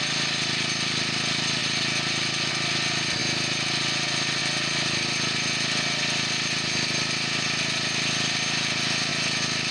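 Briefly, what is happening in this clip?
Small gasoline engine of a towable hydraulic log splitter running steadily.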